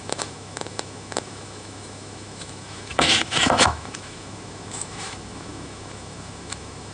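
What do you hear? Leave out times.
Small painted wooden toy pieces being handled: light clicks and taps as blocks knock together and against a wooden board, with a few louder, brief scraping rasps as pieces are slid and pushed into place.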